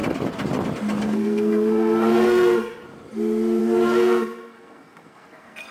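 Steam road locomotive's whistle blown twice, a long blast and then a shorter one, each a chord of several notes. Before the first blast the engine's rhythmic running noise is heard.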